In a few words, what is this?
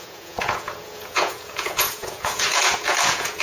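dog puzzle toy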